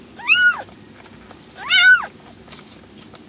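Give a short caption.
Newborn kitten crying in short, high-pitched mews while its mother licks it clean just after birth.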